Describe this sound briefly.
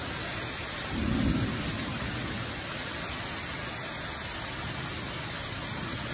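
Strong storm wind and heavy rain heard from indoors through a window glass: a steady rush of noise with deep gusts that swell and fade several times.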